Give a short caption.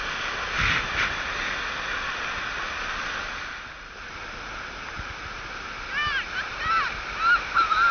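Gentle surf washing onto a sandy beach as a steady hiss.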